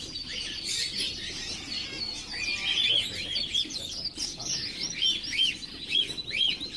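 Many small caged birds chirping, with zebra finches in the nearest cages; short, quick chirps repeat throughout and grow busier about halfway through.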